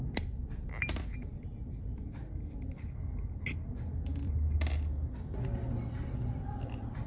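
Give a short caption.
Small, sharp metallic clicks and ticks at irregular intervals from handling a metal eyeglass frame and fitting a nose pad with a precision screwdriver: the screwdriver tip and tiny screw tapping on the pad arm. A low steady hum lies underneath.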